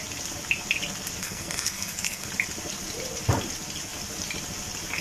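Batter-coated fish pieces shallow-frying in hot oil: a faint, steady sizzle with scattered small pops and crackles, and a single soft knock about three seconds in.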